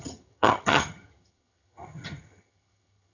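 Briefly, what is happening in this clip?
Fidget spinners being handled and stacked on a countertop: about five short clatters and knocks.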